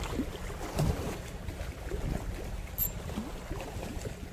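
Wind buffeting the microphone in a steady low rumble, with small waves lapping against the rocky shoreline. A brief high chirp sounds once about two and a half seconds in.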